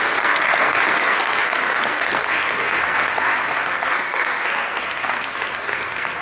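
Congregation applauding, loudest at the start and slowly tapering off.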